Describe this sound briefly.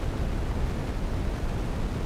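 Steady, loud low rumble with no speech and no distinct events, unchanging throughout.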